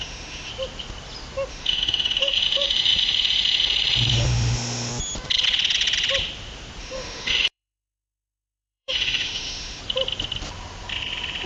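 Frogs calling in a spring marsh: pulsing trills and short repeated chirps. A brief low buzz comes about four seconds in and a louder rasping burst about a second later, then the sound cuts out completely for over a second before the calling resumes.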